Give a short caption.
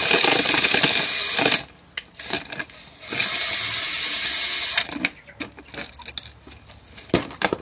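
Cordless drill spinning a dried corn cob inside a bolt-studded PVC pipe.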